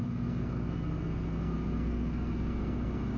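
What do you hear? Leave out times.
Ford Tri-Motor's radial engines running at cruise in flight, heard from inside the cabin: a loud, steady drone whose low tones slowly swell and fade against each other.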